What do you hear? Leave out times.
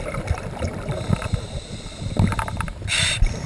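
Scuba diver breathing through a demand regulator underwater.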